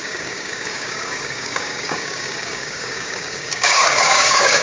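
Steady hiss of spiced onion masala simmering in a metal pot on a gas stove, then near the end a loud sizzle lasting about a second as chicken pieces go into the hot masala.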